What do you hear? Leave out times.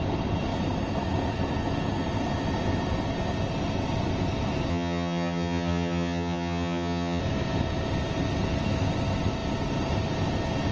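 Helicopter engine and rotor noise heard from inside the cabin in flight: a steady, loud drone with a constant whine over it.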